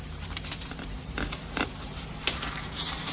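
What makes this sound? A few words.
scratching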